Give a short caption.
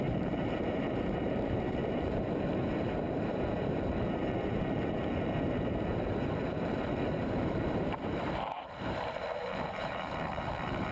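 Mountain bike tyres rumbling over a dirt track at speed, with wind buffeting the action camera's microphone.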